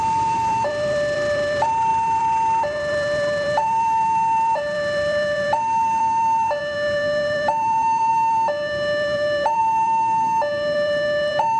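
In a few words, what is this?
level crossing alarm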